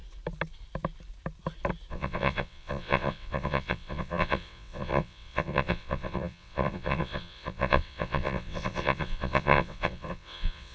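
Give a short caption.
A trail runner's rapid, rhythmic footfalls on a dry dirt path, heard as a quick run of thuds and knocks with the jostling of the runner's camera at each stride.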